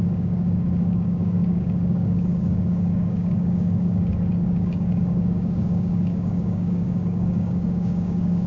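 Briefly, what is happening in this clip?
KiHa 40 series diesel railcar idling: a steady low engine drone.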